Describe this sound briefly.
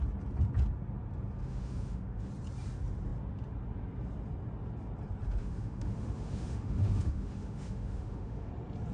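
Steady low road and engine rumble inside a moving car's cabin at highway speed.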